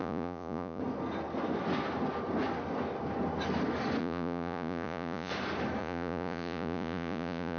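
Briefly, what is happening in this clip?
CP Rail diesel locomotives, MLW (Alco) units among them, rolling past at close range: a steady engine rumble with repeated clacks of wheels over rail joints.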